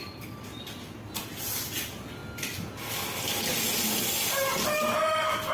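Water running from a tap into a sink, building over a few seconds. Near the end a rooster crows loudly.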